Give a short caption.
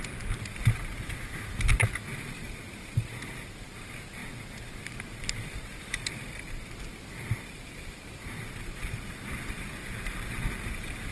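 Mountain bike descending a dirt singletrack.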